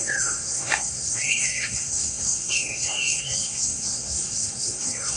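A steady high-pitched insect drone with a slight pulse, with short bird chirps a few times over it.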